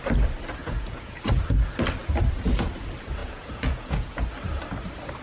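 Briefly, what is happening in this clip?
Irregular thuds, knocks and scuffs of wolfdogs' paws on a plywood doghouse roof as they wrestle and scramble in play.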